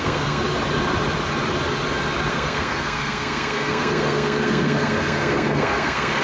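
A vehicle engine running at a steady speed, a constant low hum under a wash of noise, getting a little louder from about four seconds in.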